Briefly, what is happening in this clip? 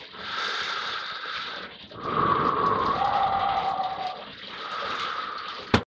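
Water running at a bathroom sink.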